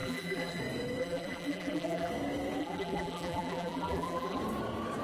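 London Underground tube train pulling out of the platform, its traction motors giving a whine that rises steadily in pitch as it picks up speed, over the rumble of the wheels and cars.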